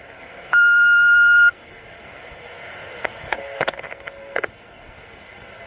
answering machine beeps clicks phone line hum april 95
Telephone static, clicks, beeps from answering machine. April 1995.
answering, beeps, machine, phone, telephone